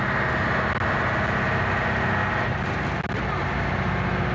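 Leyland double-decker bus's diesel engine running under way, heard from inside the bus: a steady low drone with a higher whine that drops away a little over halfway through.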